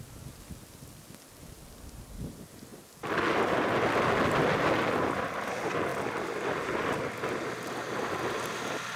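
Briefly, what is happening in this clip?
Blizzard wind noise and snowplow engines.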